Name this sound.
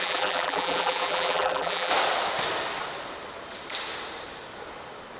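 airsoft gun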